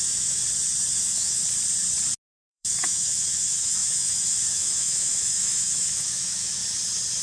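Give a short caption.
Steady outdoor ambience: an even high-pitched hiss over a low hum.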